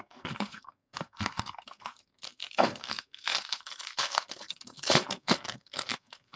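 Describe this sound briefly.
A trading-card pack's foil wrapper being torn open and crinkled by hand: irregular crackling rustles broken by short pauses.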